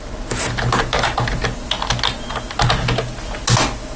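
Computer keyboard being typed on: a short run of separate, irregular keystrokes, with one louder key press near the end.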